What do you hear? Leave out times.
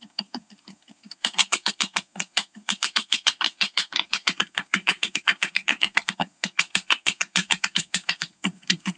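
Silicone pop-it fidget toy bubbles being pushed in by fingertips.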